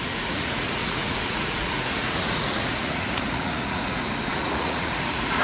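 Steady rushing noise with no clear rhythm or tone.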